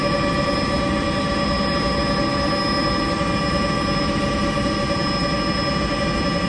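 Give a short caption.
Turbine helicopter in steady flight heard from inside the cabin: constant engine and rotor noise with a steady whine over a low rumble.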